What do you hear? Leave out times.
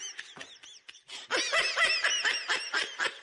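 A person laughing in quick, high-pitched bursts: a first fit that trails off.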